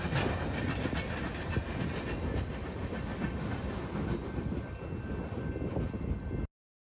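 Empty centerbeam flatcars of a freight train rolling past, with a steady rumble and wheels clicking over the rail joints. The sound cuts off suddenly near the end.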